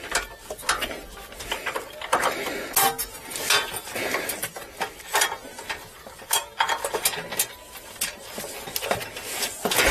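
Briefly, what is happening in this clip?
Scattered clicks, taps and rustling from hands working on the brass fittings of a heating distribution manifold, with a few sharp knocks.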